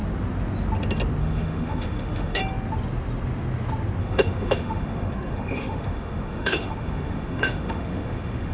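Hand-throw railroad switch stand being thrown: a handful of sharp metallic clinks and clanks from the lever and switch rods, spaced a second or two apart.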